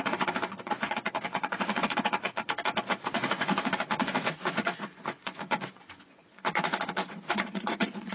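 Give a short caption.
Homemade plywood bench vise being assembled and wound.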